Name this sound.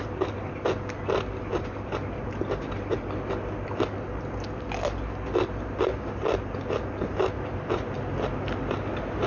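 cucumber crunching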